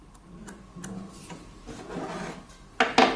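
Light ticks and rubbing as a steel rod is held against a metal square and marked with a pen on a wooden bench, then two sharp knocks near the end as the parts are handled.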